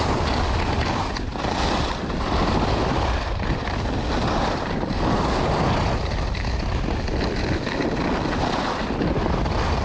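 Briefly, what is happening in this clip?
Skis sliding and turning over packed, groomed snow on a downhill run, with wind buffeting the microphone.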